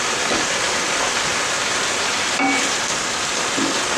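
Chicken and pineapple chunks sizzling in a frying pan while being stirred with a wooden spatula, with a steady frying hiss. About two and a half seconds in there is one short knock of the spatula against the pan.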